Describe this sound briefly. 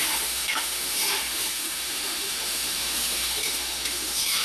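Food sizzling in a hot pan as carrots are stirred through, with a handful of sharp clacks of the stirring utensil against the pan.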